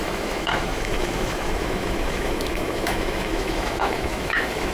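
Wooden spoon stirring curd into thick avial in a clay pot: soft squishing with a few scattered light clicks and knocks of the spoon against the pot.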